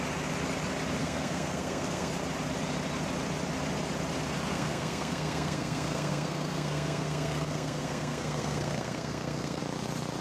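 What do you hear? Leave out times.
Maximus 518TR tracked screening plant running: a steady, loud mechanical drone of its diesel power unit and vibrating screen, with a few steady humming tones throughout.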